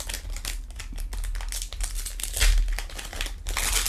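Foil wrapper of a Pokémon trading-card booster pack being torn open and crinkled by hand: a run of irregular crackling rips, the loudest about two and a half seconds in, with a dense burst of crinkling near the end as the pack is pulled apart.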